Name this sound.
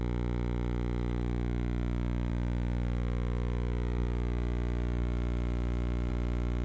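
electrical hum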